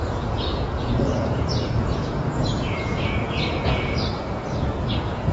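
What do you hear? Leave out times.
Birds chirping faintly, a steady run of short falling notes, over a low steady rumble.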